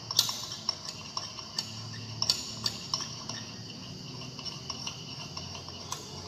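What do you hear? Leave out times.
Glass stirring rod clinking and tapping irregularly against the wall of a glass beaker as a phenol-formaldehyde reaction mixture is stirred, with a faint glassy ring after the taps.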